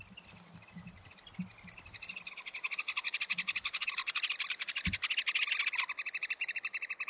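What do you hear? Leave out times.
Juvenile three-toed woodpecker calls.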